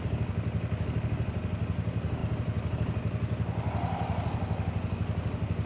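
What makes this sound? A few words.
scooter engine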